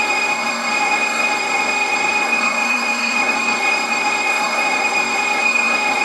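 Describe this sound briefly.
The LoRyder aircraft's motor and propeller heard from the onboard camera.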